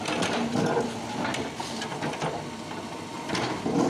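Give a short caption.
Mahindra SX90 backhoe loader's diesel engine running steadily while its bucket breaks up and scrapes through a concrete slab and brick rubble.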